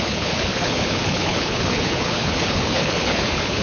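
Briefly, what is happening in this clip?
A waterfall in flood: a torrent of muddy water pouring over rocks, heard as a loud, steady rush of water.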